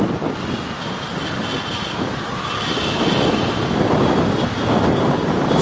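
Steady low rumble of wind buffeting an outdoor microphone, with no speech over it.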